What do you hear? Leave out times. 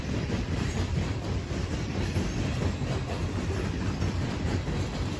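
Loaded coal cars of a freight train rolling past, a steady rumble with the clickety-clack of steel wheels on rail.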